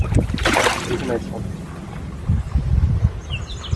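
A hooked smallmouth bass splashing at the surface beside the boat, in one short burst about a second in. Low bumps follow, and a bird chirps a few times near the end.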